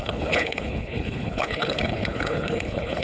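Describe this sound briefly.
Mountain bike rolling fast down a dirt trail, heard from a camera mounted on the bike: a steady loud rumble of tyre on dirt and wind on the microphone, with short rattles and knocks from the bike over bumps.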